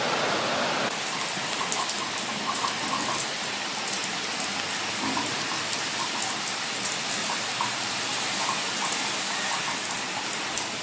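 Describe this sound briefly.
Heavy rain pouring down in a steady, dense hiss.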